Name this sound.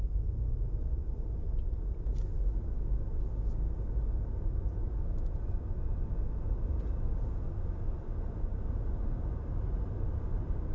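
van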